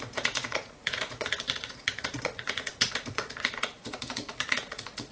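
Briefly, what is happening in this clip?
Continuous typing on a mechanical keyboard with lubed Gateron Black linear switches and band-aid-modded stabilizers: a dense, unbroken run of key presses.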